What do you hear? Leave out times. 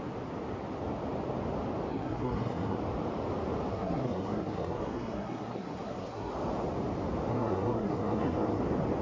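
Ocean surf breaking on a sandy beach: a steady wash of waves whose loudness swells and eases slowly.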